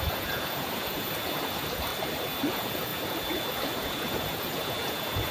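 Shallow, fast-flowing stream rushing over rocks: a steady, even rush of water with a few brief low gurgles.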